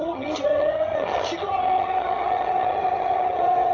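A man shouting in celebration of a goal: a few short rising and falling cries, then one long call held on a single pitch for over two seconds.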